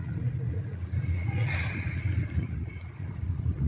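Wind buffeting the microphone of a camera carried by a moving cyclist: an uneven low rumble, with a brief swell of hiss about two seconds in.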